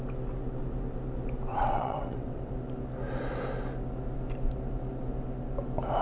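A person's breathing close to the microphone: three soft breaths a couple of seconds apart, over a faint steady electrical hum.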